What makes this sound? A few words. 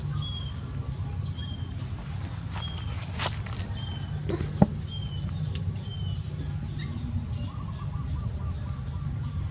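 bird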